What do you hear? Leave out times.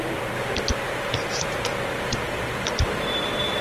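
Irregular light clicks and taps of a stylus pen on a tablet while drawing, over a faint steady hiss.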